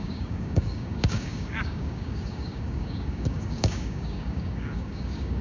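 Four sharp thuds of a soccer ball being struck, two close together about a second in and two more just before four seconds, over a steady low background rumble.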